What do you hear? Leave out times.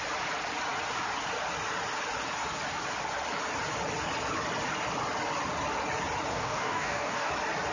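Dry coffee cherry huller running steadily while it husks dried coffee cherries: a constant loud mechanical rattle over a steady hum.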